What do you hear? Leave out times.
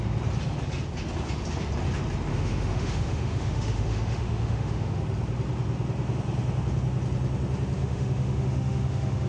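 Interior of a moving city route bus: steady engine drone and road noise heard from inside the passenger cabin.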